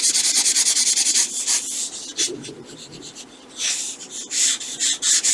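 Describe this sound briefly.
Pencil scribbling on sketchbook paper.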